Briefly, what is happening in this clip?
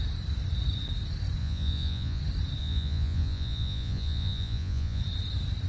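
An insect chirping in a steady pulsing rhythm, high-pitched, over a low steady rumble of outdoor ambience.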